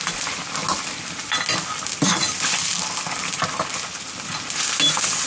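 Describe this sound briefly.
Meat sizzling as it fries in a black two-handled kadai, with a metal ladle stirring and scraping it against the pan. Sharp knocks come now and then.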